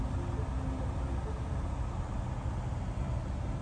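Steady, loud drone of a Cessna 170B's six-cylinder Continental O-300 engine and propeller, heard inside the cabin on final approach.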